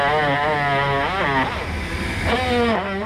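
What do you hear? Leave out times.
Cordless drill running steadily, its motor pitch rising and falling smoothly as the trigger and load change against the wooden window trim.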